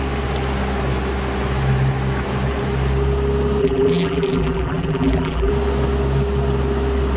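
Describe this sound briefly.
Outboard motor on a small skiff running at a steady speed over the rush of water along the hull.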